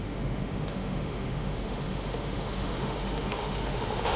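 Potato fingers frying as they are lowered into hot oil in a kadhai: the oil bubbles and sizzles with a steady hiss that builds, then gets clearly louder near the end.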